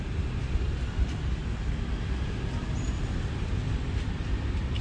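Steady low outdoor background rumble, with a faint brief high chirp about three seconds in.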